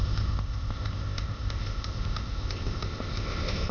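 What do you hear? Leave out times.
Car engine and road rumble heard from inside the cabin while driving slowly, a steady low drone.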